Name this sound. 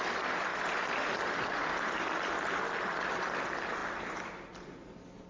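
applause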